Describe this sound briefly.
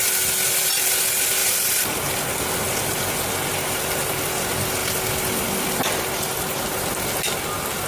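Sliced onions and whole spices sizzling in hot oil in a pressure cooker pan, with a metal spatula stirring and a few sharp taps against the pan.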